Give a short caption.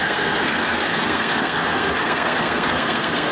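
Tractor-mounted reaper running off the tractor, with the tractor engine running over a dense, steady mechanical clatter of the reaper's cutter bar and conveyor chain.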